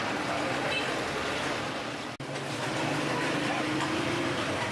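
Busy street noise, mostly the engines of passing traffic running steadily, with a brief drop in the sound about two and a half seconds in.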